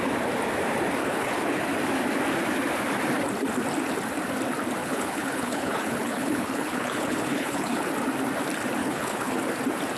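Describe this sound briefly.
River water rushing steadily over stones, a fast-flowing current.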